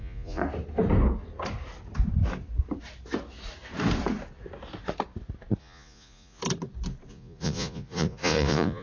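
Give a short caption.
Car door and cabin handling.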